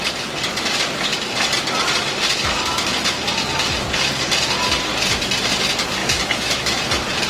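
Shopping cart being pushed across a store floor: a steady rattle and clatter from its wheels and wire basket.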